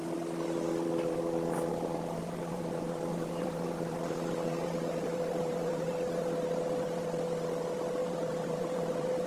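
A motor or engine running with a steady hum that holds one pitch.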